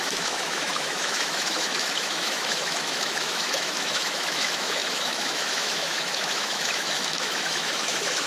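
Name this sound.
stream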